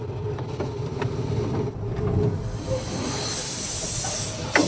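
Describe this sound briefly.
Miniature steam locomotive running on its track: a low rumble with a steady tone and scattered clicks.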